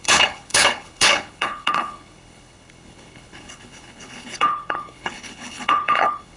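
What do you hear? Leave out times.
Hand hammer striking a hot 5/8-inch square bar on an anvil, upsetting a square corner.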